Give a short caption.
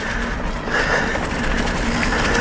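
E-mountain bike riding a dirt trail.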